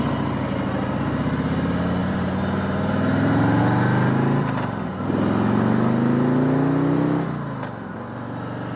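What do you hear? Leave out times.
Harley-Davidson Milwaukee-Eight 107 V-twin idling.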